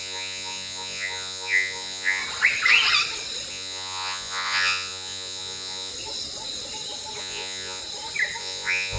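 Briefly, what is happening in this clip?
Outdoor wildlife ambience.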